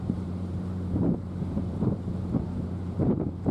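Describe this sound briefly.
Wind gusting against the microphone in irregular buffets over a steady low hum.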